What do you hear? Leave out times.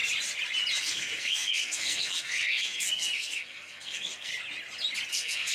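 Fischer's lovebirds chattering: a dense, continuous run of high-pitched chirps and squeaks from several birds at once.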